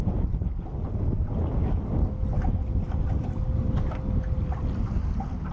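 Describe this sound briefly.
Strong wind buffeting the microphone in a steady low rumble, with choppy lake water washing against the boat.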